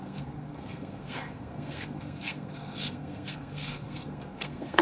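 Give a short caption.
Paper envelopes and card-backed sticker sheets handled by hand: irregular crisp rustles, slides and light taps of paper and card, in bursts with short pauses and a few sharper taps.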